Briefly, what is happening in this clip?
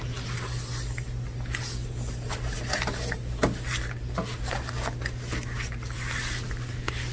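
A damp microfiber cloth rubbing and wiping over the plastic console, handles and body of an elliptical machine.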